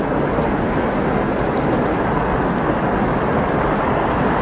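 Steady rumbling noise of a freight train hauled by a 2ES6 electric locomotive rolling along the track at a distance.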